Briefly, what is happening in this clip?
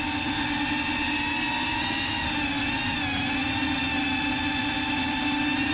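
GEPRC CineLog35 cinewhoop drone's motors and ducted propellers whining steadily as it flies slowly.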